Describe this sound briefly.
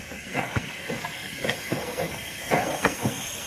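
Steam locomotive CN 89, a 2-6-0 Mogul, moving slowly during a run-around move.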